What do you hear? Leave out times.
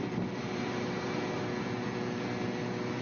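Cabin noise of a McDonnell Douglas MD-88 climbing out after takeoff: its rear-mounted Pratt & Whitney JT8D turbofans run at climb power under a steady rush of airflow. Several constant tones run through the noise, and a lower hum comes and goes.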